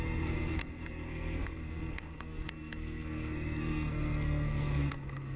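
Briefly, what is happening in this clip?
Motorcycle engine running under way with wind noise.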